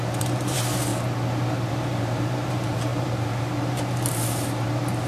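Strapping tape pulled off the roll in two short rips, about half a second in and again near the end, over a steady low electrical hum.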